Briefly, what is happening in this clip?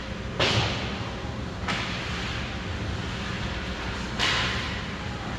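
Ice hockey play on the rink.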